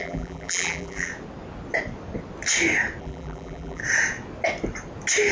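A woman sneezing three times in a fit, about two seconds apart: each sneeze is held back into a stifled or half-stifled burst, a sharp catch followed by a short hissing blast. The third sneeze, near the end, is the longest and loudest.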